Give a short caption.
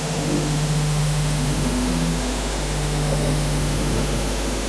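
Steady electrical hum with an even hiss beneath it. Nothing else clearly stands out.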